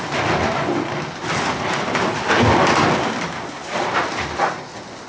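Inflated latex balloons rubbing and squeaking against one another as hands press on the balloon sculpture and bend its wire frame, in irregular bursts, the loudest about halfway through.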